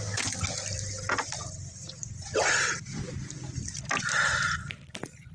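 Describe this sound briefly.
Shallow water sloshing and splashing.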